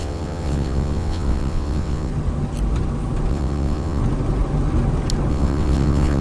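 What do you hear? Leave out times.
Car engine and tyre noise heard from inside the cabin while driving slowly.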